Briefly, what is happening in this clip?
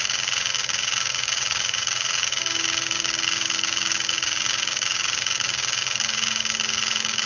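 The relays of a relay-built Nand2Tetris ALU switching so fast while it computes that their clicks merge into one steady, dense, hiss-like buzz.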